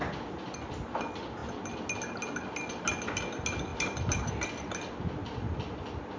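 Metal spoon stirring water in a drinking glass, clinking against the glass sides over and over with a brief glassy ring after each tap. The clinks come thickest in the middle and thin out near the end.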